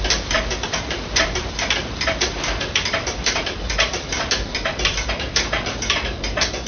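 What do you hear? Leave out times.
Antique carved Black Forest pendulum wall clock ticking steadily, its escapement giving an even train of sharp ticks, over a low steady hum.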